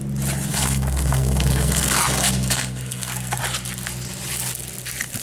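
Crinkling and rustling of the clear plastic film over a rolled diamond painting canvas as it is unrolled and pressed flat by hand, in irregular crackles.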